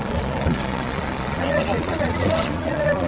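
A steady low engine hum, with rescue workers' voices calling over it from about one and a half seconds in.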